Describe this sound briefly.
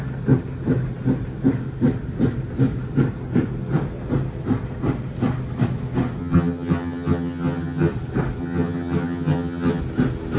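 Passenger coaches rolling close by, wheels clattering over the rail joints.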